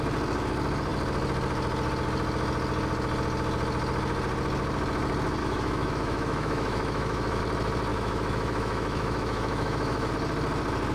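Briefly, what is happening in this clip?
GM Detroit Diesel 1-71 single-cylinder two-stroke diesel running steadily at idle with an even, rapid beat.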